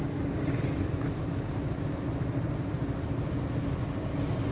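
Steady low rumble of road vehicle engines, with a steady hum over it.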